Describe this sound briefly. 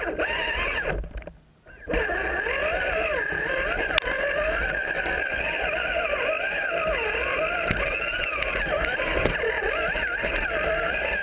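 RC rock crawler's electric motor and gearbox whining, the pitch wavering up and down with the throttle.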